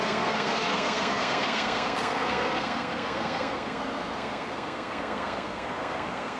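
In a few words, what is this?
engine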